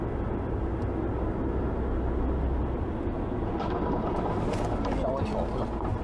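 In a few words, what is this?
car crash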